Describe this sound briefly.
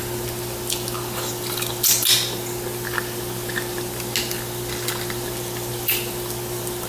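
Scattered small cracks and clicks of crawfish shells being peeled and bitten, with chewing, over a steady low hum.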